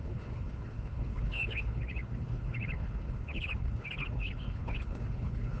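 A small songbird chirping: short groups of two to four quick, high notes, repeated from about one and a half seconds in until near the end, over a steady low background rumble.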